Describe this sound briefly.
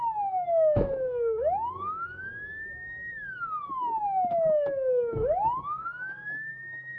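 Police siren wailing steadily.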